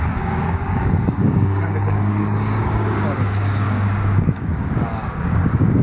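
A motor vehicle engine running nearby with a steady low hum. The hum fades out about four seconds in.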